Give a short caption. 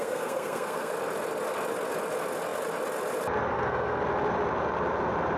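Zero-turn riding mower's engine running steadily at mowing speed as it cuts pasture grass.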